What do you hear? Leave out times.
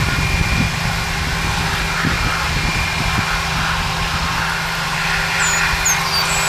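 Airbus A319 jet engines running at low power as the airliner taxis after landing, a steady whine over a rushing hum, with gusty wind rumbling on the microphone.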